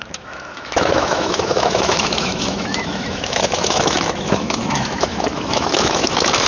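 Landed fish flapping and splashing in a wet mesh weigh sling as the weighed catch is tipped out: a dense run of irregular wet slaps and splashes that starts suddenly about a second in and is loudest near the end.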